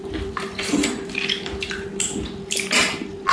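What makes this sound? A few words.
slurping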